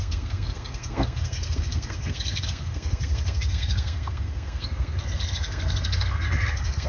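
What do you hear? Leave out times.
Outdoor background.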